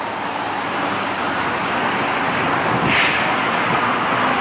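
Road traffic noise: a motor vehicle passing, its sound swelling gradually louder, with a short hiss about three seconds in.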